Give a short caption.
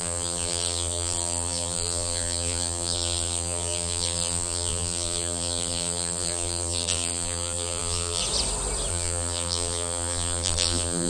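Outdoor ambience of a rural building site: a steady high insect drone with scattered bird chirps and faint distant voices.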